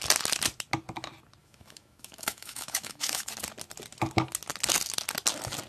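Wrapper of a 2001-02 Topps Stadium Club hockey card pack crinkling and tearing open in the hands, in several short crackly spells: at the start, again about halfway, and longest near the end.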